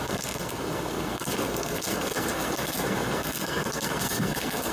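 Light clicks and rustles of handling: a plastic-packaged pack of pens and other unboxed items moved about and set down on a table.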